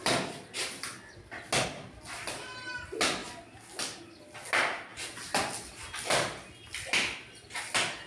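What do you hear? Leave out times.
Mason's steel trowel working cement plaster.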